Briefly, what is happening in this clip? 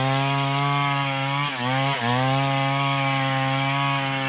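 Large two-stroke chainsaw running at high revs while cutting wood.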